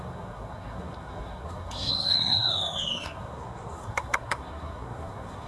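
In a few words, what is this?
raven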